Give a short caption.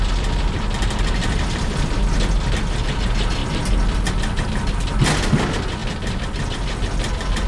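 Class 101 diesel multiple unit running, heard from on board.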